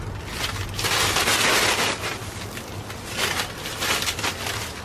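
Thin plastic grocery bag crinkling as it is handled, in two spells of dense crackling, the second about three seconds in.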